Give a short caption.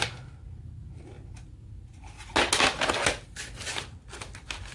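Plastic clamshell VHS cases being handled and swapped: scattered rustling, scraping and clicking in several bursts with quiet gaps between them.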